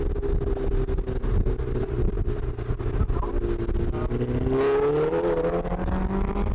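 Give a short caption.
Cars running at highway speed: a steady engine drone over low road and wind rumble, with a few sharp exhaust pops from the 2013 Volkswagen GTI as it spits flame.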